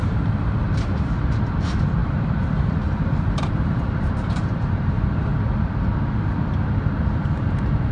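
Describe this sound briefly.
Steady low cabin rumble inside an Airbus A350-900 on approach, heard from a window seat by the wing: airflow and its Rolls-Royce Trent XWB engines. A few faint clicks sound here and there.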